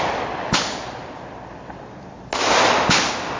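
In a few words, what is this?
fireworks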